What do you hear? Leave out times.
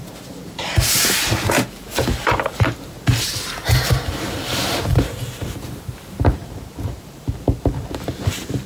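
Desk work with paper and a pen: cards being handled and slid across a wooden desk, with scattered taps, knocks and rustles.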